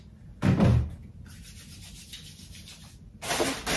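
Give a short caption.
Laundry being handled at a front-loading washing machine.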